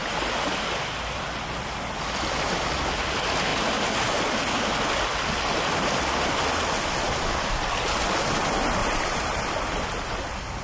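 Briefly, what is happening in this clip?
Ocean waves.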